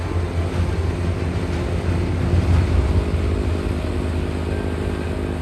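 John Deere 1025R subcompact tractor's three-cylinder diesel engine running under load, driving its 47-inch front-mount snowblower as it churns through deep snow and throws it; a steady low drone, loudest about halfway through.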